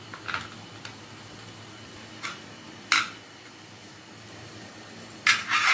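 A steel spoon and stainless steel idli mould plates clinking and scraping as idlis are scooped out and the plates are handled. A few separate clinks come first, then a short burst of louder clatters about five seconds in.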